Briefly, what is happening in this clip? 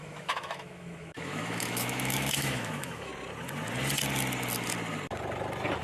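A car's engine running as its tyre rolls slowly over plastic and rubber toys, with sharp plastic cracks and crunches as they are crushed, and a couple of loud noisy bursts in the later part.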